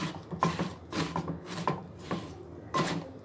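Wooden spatula stirring and scraping grated coconut and jaggery around a metal pot, in repeated short strokes about every half second.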